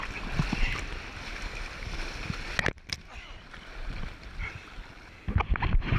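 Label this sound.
rapids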